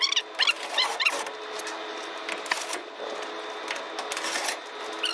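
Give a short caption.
Sped-up sound of panel air filters being slotted into the metal frames of an aircon unit: rapid clicking and clattering over a steady hum.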